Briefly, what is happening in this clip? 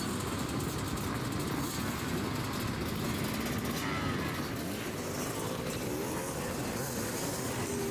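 A crowd of enduro dirt bikes running and revving together, riders pulling away one after another in a continuous engine din.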